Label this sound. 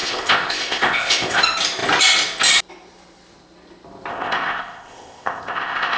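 hand tools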